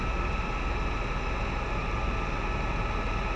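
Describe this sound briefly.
Helicopter cabin noise in steady flight.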